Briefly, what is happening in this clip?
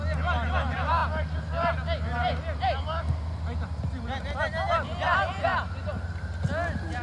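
Indistinct shouts and calls of players and spectators across an open soccer field during play, with no clear words, over a steady low hum.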